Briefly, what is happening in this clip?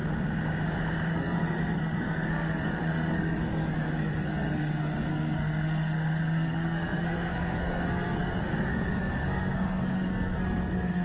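Motorcycle engine running at road speed under a steady rush of wind and road noise.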